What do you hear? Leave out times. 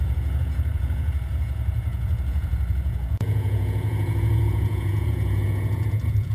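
Off-road vehicle engines running at low speed as Polaris side-by-side UTVs and a Jeep crawl past one after another, over a steady low engine hum throughout.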